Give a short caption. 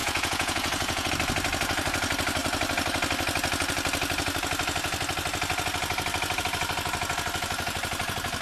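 Kamco power tiller's single-cylinder diesel engine running under load with a fast, even chugging as the tiller works through wet paddy mud.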